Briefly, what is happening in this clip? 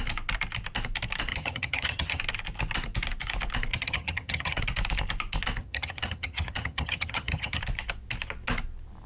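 Continuous touch-typing on an Optimus Maximus keyboard with Cherry ML switches: a dense, fast clatter of key presses, broken by a few short pauses.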